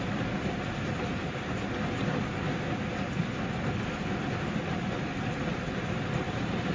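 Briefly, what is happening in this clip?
Steady rain, an even hiss that holds at one level without breaks.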